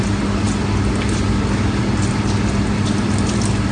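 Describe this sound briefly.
Speidel water-bladder press squeezing grated onion: the juice trickles and patters steadily into a plastic tub, over a constant low hum.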